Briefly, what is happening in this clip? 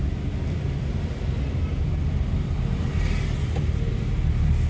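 Steady low rumble of a car's engine and tyres heard from inside the cabin while driving slowly in town traffic.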